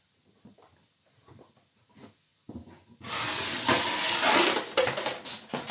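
Packaging rustling and crackling loudly for nearly three seconds as something is pulled out of a cardboard box, starting about halfway through after a few faint handling ticks.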